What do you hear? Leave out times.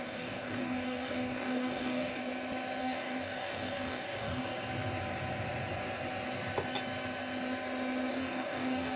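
Electric hand mixer running steadily, its twin beaters whisking eggs beaten with sugar as oil is trickled into the batter.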